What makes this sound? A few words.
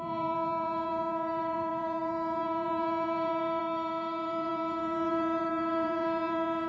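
train horn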